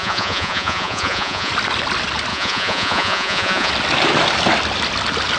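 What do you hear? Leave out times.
Steady splashing and churning of pond water.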